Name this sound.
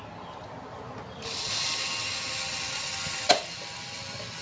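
power screwdriver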